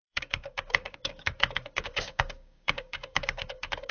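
Typing on a computer keyboard: a quick, uneven run of key clicks that starts a moment in, breaks off briefly about two and a half seconds in, then carries on.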